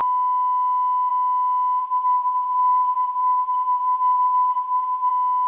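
Steady 1 kHz line-up tone: a single pure beep held unchanged at one level, the reference signal on a broadcast programme feed.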